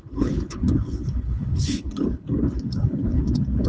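Vehicle cabin noise while driving slowly: a steady low road and motor rumble with a few light ticks and rattles.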